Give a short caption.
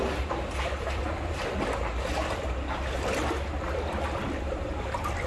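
Water trickling and splashing steadily on a wet concrete floor, with small scrapes and splashes now and then as a hand tool works at an elephant's hind foot.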